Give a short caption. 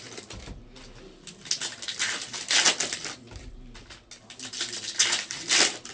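Foil wrappers of trading card packs crinkling and tearing as they are ripped open and handled, in irregular bursts of rustling.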